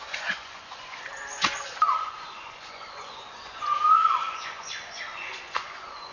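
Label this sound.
bird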